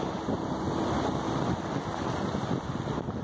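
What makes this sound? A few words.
ocean waves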